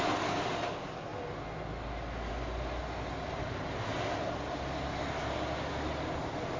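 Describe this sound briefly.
Lorry cab noise while driving: the engine and road noise run steadily.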